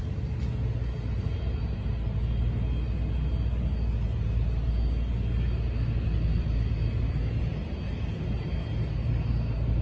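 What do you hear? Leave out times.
A steady low rumble.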